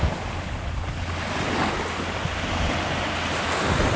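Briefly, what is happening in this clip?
Small waves washing up onto a sandy beach.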